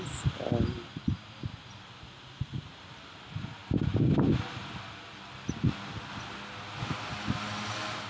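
A person's voice in a thinking pause: a brief murmured syllable near the start, then a louder hum-like sound about halfway through. Scattered soft low knocks run throughout.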